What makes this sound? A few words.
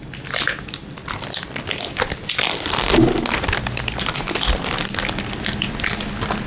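plastic bag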